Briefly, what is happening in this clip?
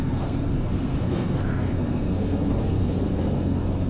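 Steady low rumble with a constant hum from the dining room's background noise.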